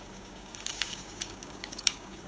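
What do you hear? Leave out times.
Plastic Pyraminx pyramid puzzle being twisted by hand. Its tips and layers turn with irregular clicks and clacks, some single and some in quick clusters of a few.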